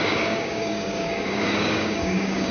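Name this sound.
vacuum cleaner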